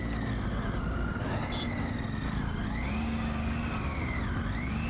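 Triumph Tiger 800's three-cylinder engine on a loose gravel climb, its revs rising and falling about three times as the rider works the clutch and throttle to keep it from stalling.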